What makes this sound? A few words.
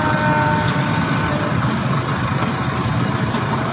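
machine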